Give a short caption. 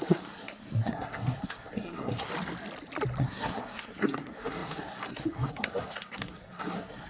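Hollow plastic knocks and clunks as a wheeled kayak trolley is stowed in the front hatch of a plastic sit-on-top kayak.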